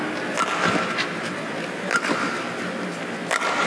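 Badminton rackets striking a shuttlecock three times in a rally, the shots about a second and a half apart, over a steady low background hiss.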